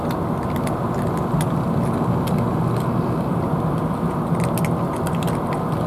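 Cats crunching dry kibble: small sharp clicks in scattered clusters, over a steady low background rumble.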